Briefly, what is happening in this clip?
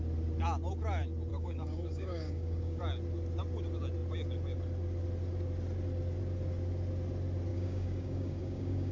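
Cabin drone of an off-road vehicle on the move: a steady low engine and road rumble.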